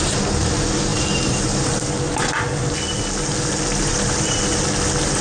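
Batter-coated banana slices (pazham pori) deep-frying in hot oil in a kadai, a steady sizzle. A few short knocks come about two seconds in.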